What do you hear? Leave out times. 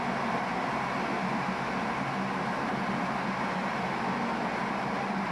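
Electric train running steadily at speed on the rails, heard from on board: a constant rolling rumble and rush with a low steady hum underneath.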